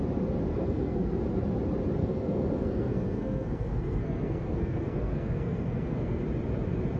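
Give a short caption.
Steady loud roar of car wash air dryers blowing, heard from a car near the wash bay.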